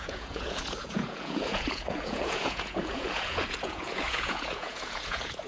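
Footsteps splashing through shallow, flowing floodwater, one irregular splash after another. Wind rumbles on the microphone underneath.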